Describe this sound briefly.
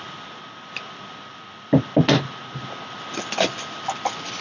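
Plastic shrink-wrap crinkling as it is pulled off a sealed trading-card box.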